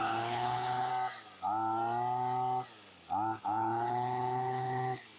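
Maruyama brushcutter's two-stroke engine revved hard from idle four times, the third only a short blip. Each rev climbs quickly in pitch, holds steady, then falls back when the throttle is released. The engine is running without its air filter.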